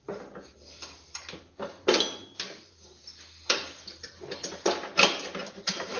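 Irregular metal clicks and clacks as a riding mower deck's clutch cable and its spring are worked loose and unhooked by hand. The loudest knock comes about two seconds in, with a short metallic ring after it.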